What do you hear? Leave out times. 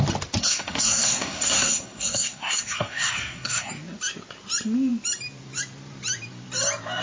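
A cat scuffling with a baby rat.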